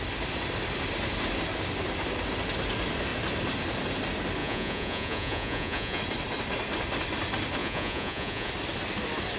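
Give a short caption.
Norfolk Southern diesel locomotives passing.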